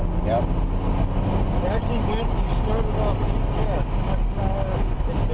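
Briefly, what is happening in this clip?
BMW Z4 M Coupe's 3.2-litre straight-six heard from inside the cabin, running under way with road and wind noise.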